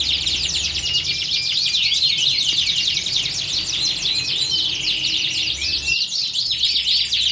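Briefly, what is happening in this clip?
Many domestic canaries singing at once: a dense, unbroken chorus of fast trills and chirps.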